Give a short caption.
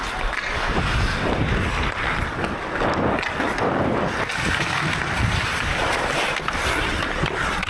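Ice hockey skate blades carving and scraping across the rink ice, with knocks of sticks on the puck.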